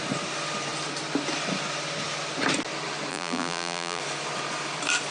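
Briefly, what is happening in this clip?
Workshop handling sounds: scattered light clicks and knocks of wood pieces and hand tools being moved and set down.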